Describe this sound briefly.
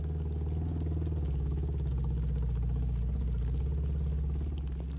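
Off-road jeep driving over a rough lava track: a loud, continuous low engine rumble with road noise.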